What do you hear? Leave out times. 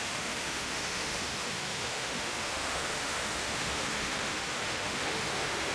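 Small rock waterfall: a loud, steady rush of falling water with no break.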